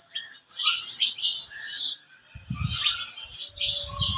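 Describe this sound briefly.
Birds chirping: a busy run of short, high chirps repeating throughout, with faint voices in the background at times.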